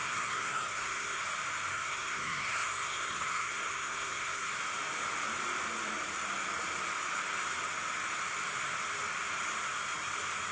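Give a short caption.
Steady, even hiss of a rolled ice cream machine's cold plate unit running.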